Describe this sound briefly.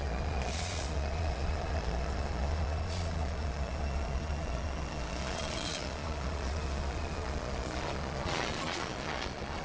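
Diesel freight locomotives running at low speed during switching.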